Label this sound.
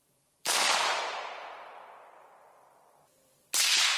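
gunshot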